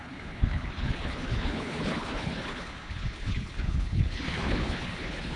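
Small waves breaking and washing up a sandy beach, with wind buffeting the microphone in gusts; the surf swells louder about four seconds in.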